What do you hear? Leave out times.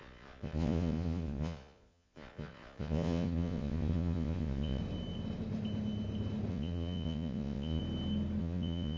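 Jet ski engine started on a test fire after its battery was refitted: it catches briefly, stops.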